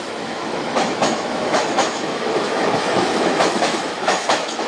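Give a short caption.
R46 subway train pulling out of a station and passing close by, its wheels clattering over the rail joints in a clickety-clack of sharp clicks over a steady rumble.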